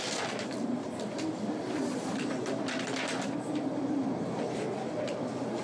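Room ambience with faint, indistinct voices and scattered short clicks.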